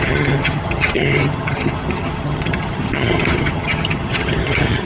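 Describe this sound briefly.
Small metal clicks and ticks as a quarter-20 bolt is threaded by hand into a rivnut in sheet metal.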